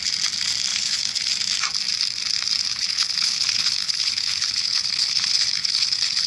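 Deep-frying sizzle: a steady hiss of hot oil with fine crackles running through.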